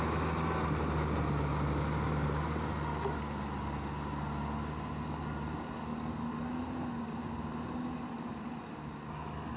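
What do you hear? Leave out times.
Kubota M6240SUH tractor's diesel engine running steadily under load as it pulls a rotary tiller through a flooded paddy.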